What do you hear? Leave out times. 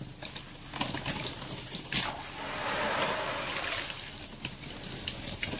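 Hands squeezing and crumbling wet, grainy sand-cement in a tub of water: gritty squishing and crackling with water sloshing and dribbling, in an irregular run of small sharp crackles.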